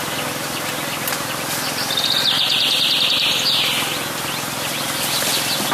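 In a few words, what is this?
bird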